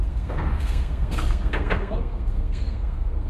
Münzfernsprecher Maybachufer 13 - maybachufer, marktaufbau
09.09.2008 8:40
am münzfernsprecher, marktaufbau
Berlin, Germany, 9 September 2008